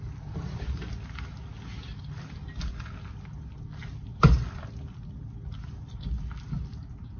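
Spatula stirring and folding rice in a steel wok, faint scraping and rustling with small ticks, and one sharp knock of the spatula against the wok about halfway through. The heat is off, so nothing is sizzling.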